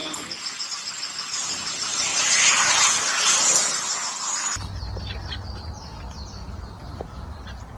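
Insects chirring in rapid, even pulses, with a louder rustling swell around the middle. About four and a half seconds in, the sound cuts abruptly to a steady low rumble with faint scattered ticks.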